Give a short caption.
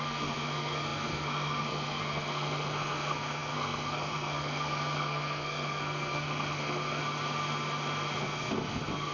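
High-shear batch mixer (emulsifier) running steadily as it mixes a thick white emulsion: a constant low motor hum with a higher steady whine over it.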